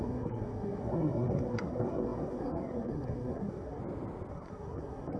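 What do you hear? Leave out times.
Wind buffeting a bicycle-mounted microphone while riding, with road traffic going by.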